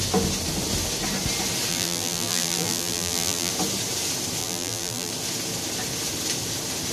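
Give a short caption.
Green beans frying in a pan: a steady sizzling hiss.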